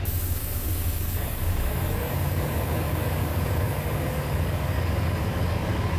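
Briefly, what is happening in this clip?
Diesel semi truck engine running at low speed, heard from inside the cab, with road and cab noise; the engine note steps up and down a few times as the truck moves.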